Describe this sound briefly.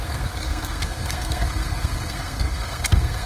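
Fountain fireworks burning.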